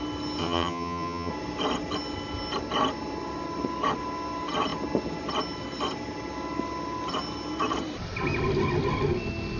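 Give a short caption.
ReliaBuild3d RB3 FDM 3D printer printing its first layer.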